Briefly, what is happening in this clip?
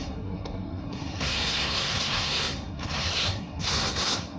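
Handheld power tool worked overhead into window framing. It runs in a brief burst.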